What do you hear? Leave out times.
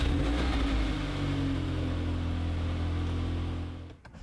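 The 2021 VW Golf 8 R's 2.0-litre turbocharged four-cylinder engine is heard through its quad exhaust while the car stands still. It runs at a steady idle.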